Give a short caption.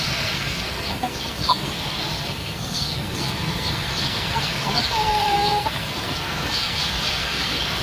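Free-range hens and a rooster clucking quietly now and then.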